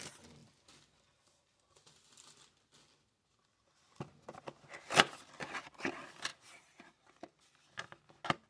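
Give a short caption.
Cardboard trading-card blaster box being torn open by hand, with the foil-wrapped packs inside crinkling as they are handled.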